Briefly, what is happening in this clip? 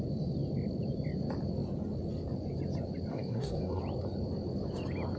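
Field ambience: an insect's steady high-pitched trill over a low rushing noise, with a few short bird chirps.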